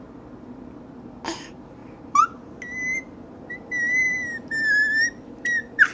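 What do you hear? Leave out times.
Baby's high-pitched squeals.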